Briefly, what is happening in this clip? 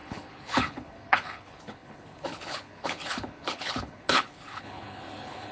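Kitchen knife dicing raw lamb liver on a wooden cutting board: irregular knocks of the blade on the board, with softer rubbing as the pieces are pushed about.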